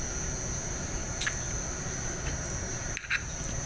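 Steady hiss and low rumble of a lit gas stove burner under a small frying pan of eggs, with two faint clicks, one about one and a half seconds in and one near the end.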